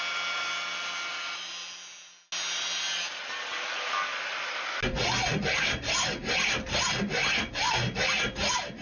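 Angle grinder cutting sheet steel, a steady high whine that dies away about two and a half seconds in. After a brief further stretch of steady whine, a hacksaw saws a steel rod clamped in a vise, its strokes going back and forth about two to three times a second.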